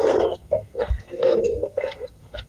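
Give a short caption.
People chewing and eating soft kochuri and potato curry with their hands: quiet, wet mouth sounds and small clicks and smacks coming and going, with a few short louder moments.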